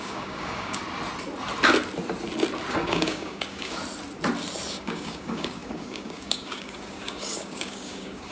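A person eating rice with buff sukuti and pumpkin gravy: irregular chewing and mouth sounds with small clicks and squishes, the loudest about two seconds in and again around four and a half seconds.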